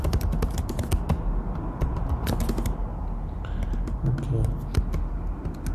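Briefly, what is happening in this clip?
Typing on a computer keyboard: irregular key clicks at an uneven pace, with short pauses between bursts.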